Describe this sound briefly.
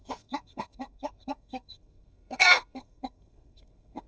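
Chickens.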